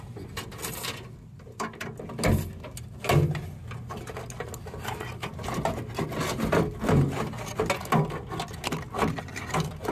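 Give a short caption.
Hands handling cables and parts inside a sheet-steel desktop computer case: scattered sharp clicks and knocks of metal and plastic between softer rustling.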